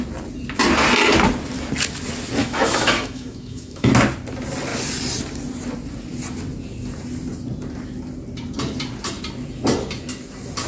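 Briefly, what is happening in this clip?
Handling noises from a new small gasoline engine being moved and worked on against a wooden pallet: a few separate knocks and rubs.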